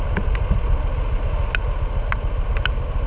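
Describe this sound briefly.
Motorcycle engine idling steadily while stopped, with scattered sharp ticks over the steady hum.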